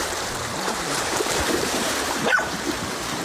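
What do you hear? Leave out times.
Stream water rushing steadily over a shallow bed.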